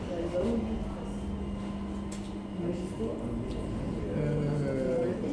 Rambouillet, France - Rambouillet station
The main waiting room of the Rambouillet station. People talking while they wait their train, and some annoucements about a platform change.
1 January 2019, 15:50